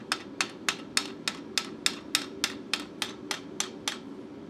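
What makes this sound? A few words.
hammer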